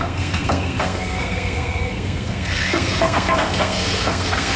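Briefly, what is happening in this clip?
A few light chisel taps on wood.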